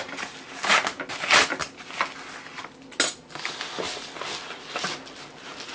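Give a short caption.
Crinkling and rustling of a white plastic padded mailer as it is opened and two boxes are taken out of it.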